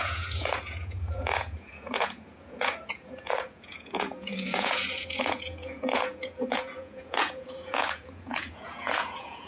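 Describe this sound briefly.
Close-up chewing of raw, uncooked basmati rice.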